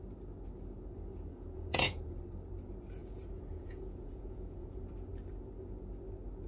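A metal spoon clinks once, sharp and loud, against a container about one and a half seconds in, amid faint crinkling of plastic wrap being handled; a smaller click comes near the end.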